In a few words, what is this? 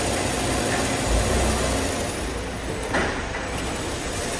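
drill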